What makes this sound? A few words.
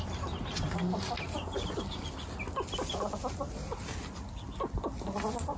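chicken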